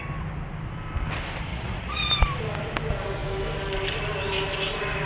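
Kitten mewing: short high-pitched cries, repeated a few times.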